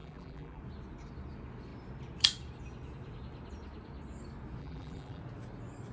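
Spyderco Para 3 folding knife opened, its blade snapping into the compression lock with one sharp click about two seconds in. Faint bird chirps over a steady low background hum.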